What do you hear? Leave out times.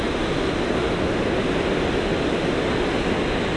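Ocean surf breaking and washing around rocks, a steady even rush, with wind on the microphone.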